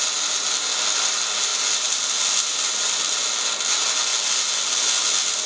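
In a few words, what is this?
welding arc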